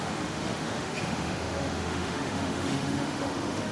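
Steady street traffic noise coming in through the open shopfront, with a low engine hum that swells in the middle.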